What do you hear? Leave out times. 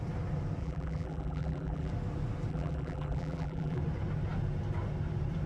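Lockwood potato harvester running close by, its conveyor webs carrying crop in a loud, even noise with a faint steady hum.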